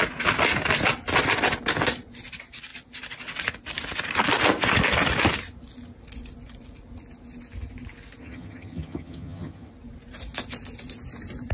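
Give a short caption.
Rosy-faced lovebird tearing and crinkling paper with its beak, cutting strips the way lovebirds gather nesting material.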